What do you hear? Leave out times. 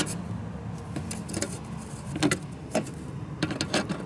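Screwdriver turning the licence-plate mounting screws into a truck's rear bumper, with metal scraping and clicking as the plate is handled.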